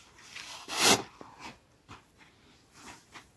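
Shovel scooping from a pile of sand and flinging the load into a pickup truck's bed: one loud scrape-and-throw about half a second in, with fainter scrapes around it.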